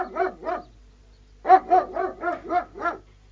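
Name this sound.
dog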